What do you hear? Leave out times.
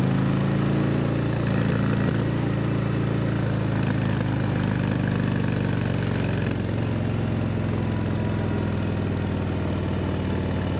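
Harley-Davidson CVO Road Glide ST's Milwaukee-Eight V-twin running through a Screaming Eagle exhaust.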